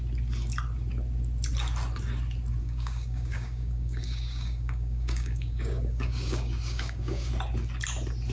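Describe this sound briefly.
A man biting and chewing bone-in chicken wings close to the microphone, with irregular small crunches.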